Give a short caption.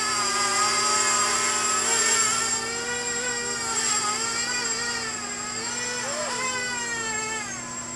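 Small Y4 multirotor's Sunnysky 2204 2300 kV brushless motors and 5030 propellers whining in flight, the pitch wavering up and down constantly as the throttle and attitude change on its untuned maiden flight.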